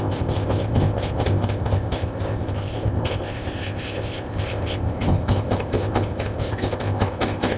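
Wire balloon whisk beating egg yolks, sugar and hot milk in a stainless steel bowl: a fast, even run of wire-on-metal clicks as the yolks are tempered for a crème anglaise. A steady low hum lies underneath.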